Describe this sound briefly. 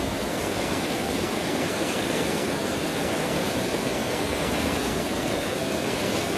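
Fast river water rushing over rocks in rapids.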